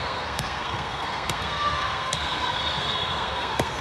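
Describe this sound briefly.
Reverberant sports-hall din.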